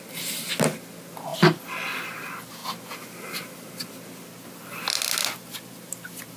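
Hands handling a small plastic vial and a cotton wad: a sharp click about half a second in, a softer knock, scratchy rustling, and a short crackling rustle near five and a half seconds in.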